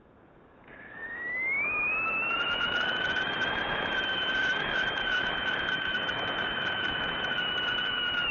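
Air whistling past a model rocket's onboard camera in flight: a high whistle climbs about half a second in and holds steady with a second, lower whistle beneath it, over rushing, buffeting wind, then begins to fall near the end.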